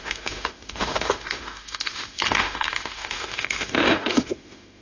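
Small retail parts package being crinkled and torn open by hand to get a pinion gear out, with irregular crackling and a couple of louder rips partway through.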